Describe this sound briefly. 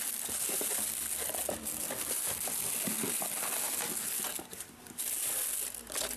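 Plastic wrapping crinkling as a rechargeable LED work light is worked into its cardboard box, with the box's card rubbing under the hands.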